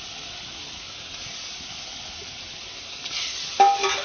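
Fish pieces in masala gravy sizzling in a kadai, a steady hiss. Near the end comes a sudden sharp clink with a brief ringing tone.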